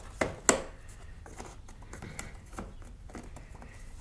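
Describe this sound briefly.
Scattered light clicks and knocks of hands working on a scooter's plastic handlebar controls and wiring, over a faint low hum.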